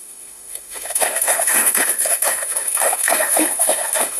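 A hooked fish thrashing at the surface of a pond, a burst of irregular splashes that starts about a second in and goes on for about three seconds.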